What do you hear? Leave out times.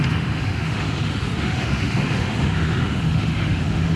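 Busy street ambience.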